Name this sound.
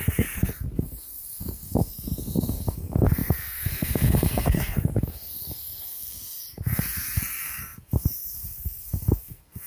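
snake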